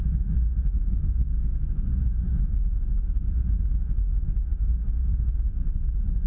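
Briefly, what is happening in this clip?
Automatic car wash machinery running overhead, a rotating cloth-strip roof brush sweeping over the car, heard as a steady, muffled low rumble.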